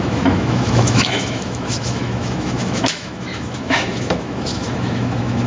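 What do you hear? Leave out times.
Hand wrench clicking and knocking on a 14 mm alternator bolt and the surrounding metal as someone tries to turn it loose, in scattered sharp taps over a steady low hum.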